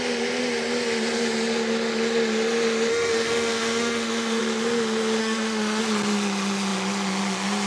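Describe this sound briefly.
The 6.7-litre Cummins straight-six diesel of a 2012 Dodge Ram pulling truck is running at high revs under full load while dragging a pulling sled.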